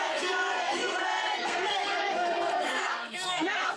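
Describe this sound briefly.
Crowd of young people shouting and cheering together, many voices overlapping.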